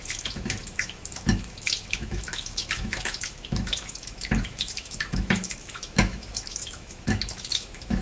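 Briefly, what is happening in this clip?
Hand kneading chunks of pork in a bowl of thick marinade.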